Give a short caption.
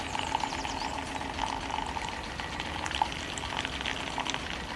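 Miniature model single-cylinder stationary engine running steadily, belt-driving a toy grinder.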